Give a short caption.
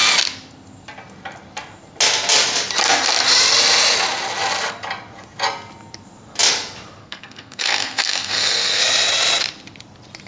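Cordless impact driver backing out the six small valve cover bolts on a small engine.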